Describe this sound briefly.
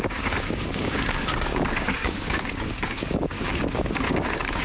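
Mountain bike descending a dirt forest trail at speed: a steady rumble of wind on the camera microphone and tyre noise, broken by frequent clicks and clatters as the bike rolls over roots and rocks.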